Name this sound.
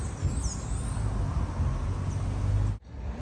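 bird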